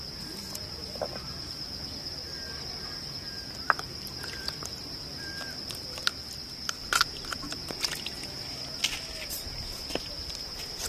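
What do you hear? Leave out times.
Insects trilling steadily at one high pitch, with scattered sharp clicks and knocks throughout.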